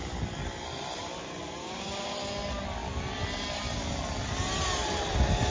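An engine running steadily, its pitch drifting slowly up and down, growing a little louder toward the end.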